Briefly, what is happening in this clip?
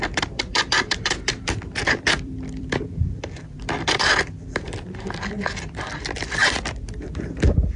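Hands handling a CD's plastic packaging: a quick run of small clicks and scratches.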